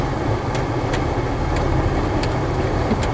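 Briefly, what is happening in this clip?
A car's engine and tyre noise heard from inside the cabin as it moves off and turns, a steady low rumble.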